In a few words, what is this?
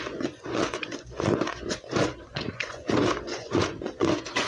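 ice chewing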